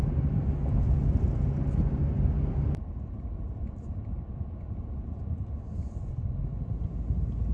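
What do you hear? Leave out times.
A car driving.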